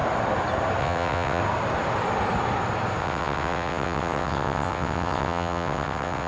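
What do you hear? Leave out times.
Freight cars rolling over the rails.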